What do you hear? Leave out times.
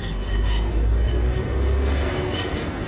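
Spatula scraping and stirring a butter-and-flour roux in a frying pan, with short, irregular clicks against the pan over a steady low rumble in the kitchen.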